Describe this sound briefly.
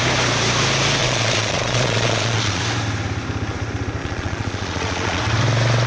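Suzuki Ozark ATV's single-cylinder engine running under way on a dirt trail.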